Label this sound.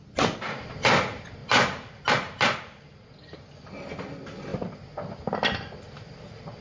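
wood striking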